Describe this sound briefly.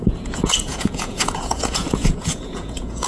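A small cardboard product box being torn open and handled by hand. The packaging gives scattered tearing, crinkling and irregular clicks and rustles throughout.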